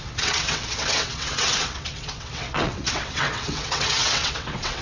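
Plastic cookie packaging rustling and crinkling in short irregular bursts as the bags are handled.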